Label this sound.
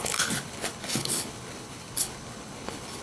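plastic bottle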